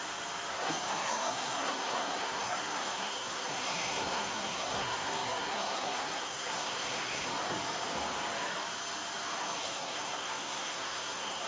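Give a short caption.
Canister vacuum cleaner running continuously: a steady rush of suction with a thin high whine from the motor.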